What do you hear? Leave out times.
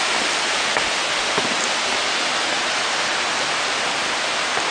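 Steady rushing of a waterfall, an even hiss of falling water.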